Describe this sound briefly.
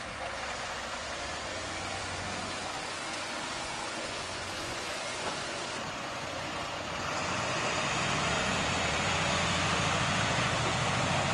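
Road-treatment dump truck's engine running over a steady hiss.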